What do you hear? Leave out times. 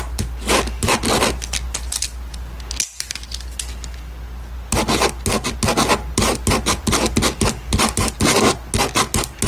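Pen writing on paper.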